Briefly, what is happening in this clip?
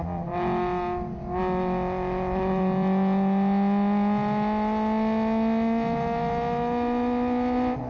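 Subaru BRZ race car's flat-four engine, with aftermarket header and single catback exhaust, heard from inside the cabin at full throttle. It climbs steadily in pitch through the gears, with three upshifts.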